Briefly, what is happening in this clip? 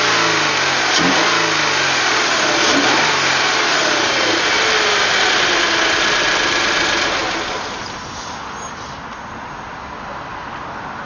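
Toyota GT86's 2.0-litre flat-four boxer engine, breathing through a K&N drop-in air filter, idling steadily.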